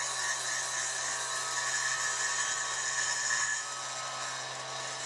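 High-speed electric rotary grinder running steadily while grinding metal, as when porting a two-stroke cylinder. Its sound drops a step in level about three and a half seconds in.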